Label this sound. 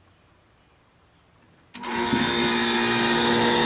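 compressor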